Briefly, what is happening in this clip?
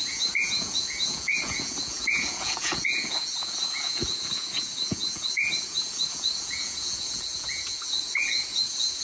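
Insects trilling steadily.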